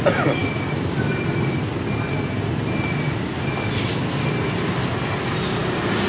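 Busy street ambience: a steady low rumble of passing traffic, with a faint high chirp repeating about twice a second.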